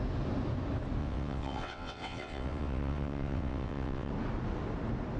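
Steady rumble of a commercial kitchen's ventilation, with a short burst of metallic clinking at the gas range about one and a half seconds in.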